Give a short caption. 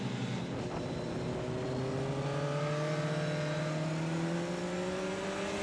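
Motorcycle engine heard from the rider's seat on a circuit lap: the engine note drops as the bike slows for a corner.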